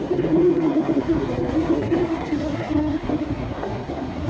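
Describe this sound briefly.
A Z 6400 suburban electric multiple unit running past and away. Its electric traction-motor whine slides slowly down in pitch over the rumble of wheels on the rails.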